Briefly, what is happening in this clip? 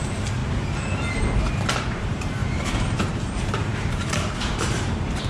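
Café room noise: a steady low hum with scattered clinks and knocks and murmuring voices in the background.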